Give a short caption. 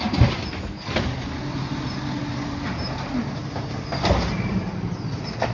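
Waste Management garbage truck running.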